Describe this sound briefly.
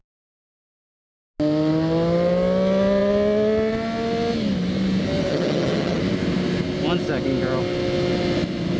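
Triumph Daytona 675's three-cylinder engine heard from the rider's helmet, with wind and road noise.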